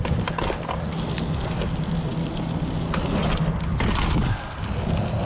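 Mountain bike rolling over concrete, tyres rumbling with scattered clicks and rattles, then a heavy thump about three and a half seconds in as the bike lands a drop off a low ledge.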